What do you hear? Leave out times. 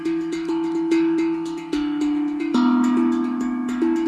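Steel tongue drum played with the fingers: a quick, continuous stream of struck metal notes, each ringing on, over a low note that keeps sounding.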